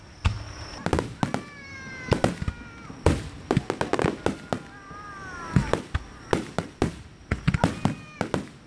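Aerial firework shells bursting in an irregular series of sharp bangs, several coming close together in quick clusters, the loudest just as it begins.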